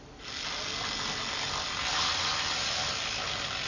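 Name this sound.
power tool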